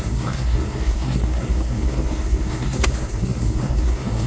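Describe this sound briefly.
Passenger train running along the track, heard from inside the carriage: a steady heavy rumble with a constant hum and a few sharp clicks.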